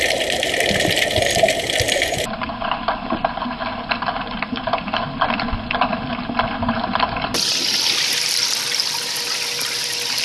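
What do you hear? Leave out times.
Underwater ambience: a steady muffled hiss dotted with faint crackling clicks.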